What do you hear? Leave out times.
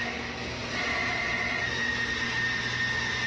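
JET JWBS-14SFX 14-inch steel-frame bandsaw resawing a 13-inch-tall black walnut board, its blade cutting steadily through the wood, with a dust collector running alongside.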